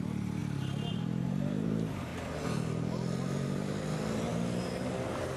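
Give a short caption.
City street traffic with cars passing.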